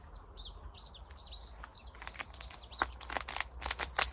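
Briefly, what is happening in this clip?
Small birds chirping.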